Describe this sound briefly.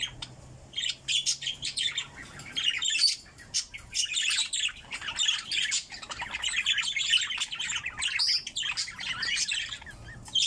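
Budgerigars chattering: a dense, continuous mix of chirps, warbles and squawks.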